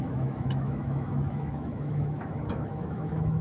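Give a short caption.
Air-conditioner outdoor unit running on a replaced capacitor, giving a steady low hum that wavers in strength.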